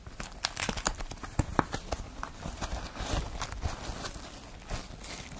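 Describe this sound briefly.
Plastic packaging rustling and crinkling as a parcel is handled and unwrapped: a plastic mailer bag, a foam wrap and a clear plastic bag, with scattered small clicks and taps.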